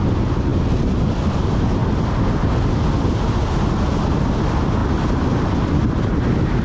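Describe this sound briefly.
Steady low road rumble of a car being driven, tyres and engine running at an even speed.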